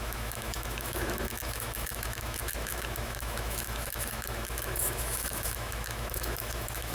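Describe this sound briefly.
Close, rapid clicking of a metal tongue ring against the teeth behind a face mask, in irregular quick clusters.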